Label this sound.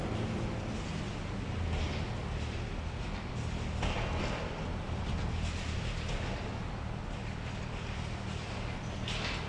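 excavator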